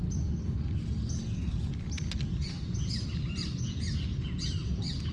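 Small birds chirping: a quick run of short, high calls repeating throughout, over a steady low rumble.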